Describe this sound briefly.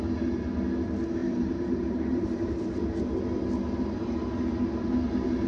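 Freight oil train of tank cars rolling past unseen: a steady rumble with a constant low hum.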